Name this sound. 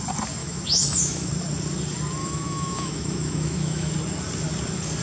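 bird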